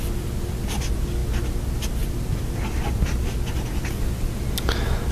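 Stainless steel medium nib of a Lamy AL-Star fountain pen faintly scratching across notepad paper in short, irregular strokes as words are handwritten.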